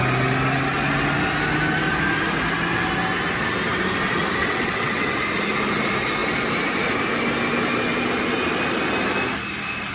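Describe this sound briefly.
2005 Volvo S60 T5's turbocharged inline-five run on a chassis dyno under load, its engine note and a whine climbing steadily in pitch.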